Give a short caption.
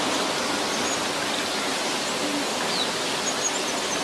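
Steady outdoor background hiss.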